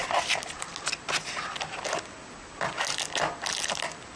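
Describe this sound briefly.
Clear plastic wrapping crinkling and rustling around metal belt buckles as they are handled in a cardboard gift box, with sharp clicks and taps. It comes in several bursts with short pauses between.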